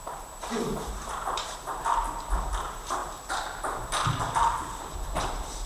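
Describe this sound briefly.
Kendo sparring: bamboo shinai clacking against each other and against armour, and feet stamping on a wooden floor, in an irregular run of sharp knocks that echo through a large hall.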